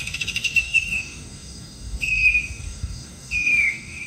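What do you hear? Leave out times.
Crickets and other insects trilling steadily, with a bird calling runs of short, sharp, down-slurred notes.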